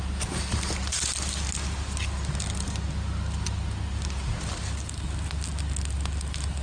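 Small campfire of birch bark and feather sticks crackling, with scattered sharp pops and one louder burst of crackling about a second in.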